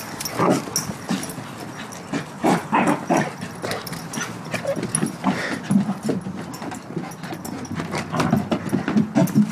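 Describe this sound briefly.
Dogs at play, giving short yips and whines now and then among brief knocks and rustles.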